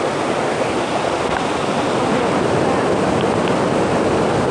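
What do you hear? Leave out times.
Steady rush of stream water pouring over bare rock slabs at the lip of a waterfall.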